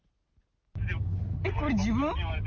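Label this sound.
voices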